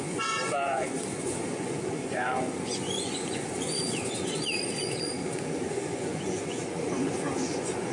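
Steady outdoor background noise with two short pitched calls, the louder one about half a second in and a weaker one about two and a half seconds in, followed by faint high bird chirps.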